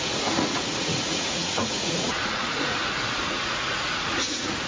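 Steam hissing steadily from small narrow-gauge steam locomotives standing in steam. About two seconds in the hiss changes, losing its highest part.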